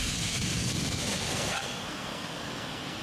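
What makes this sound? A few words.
surf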